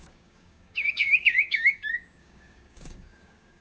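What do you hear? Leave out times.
Common iora (sirtu) calling: a single falling whistle.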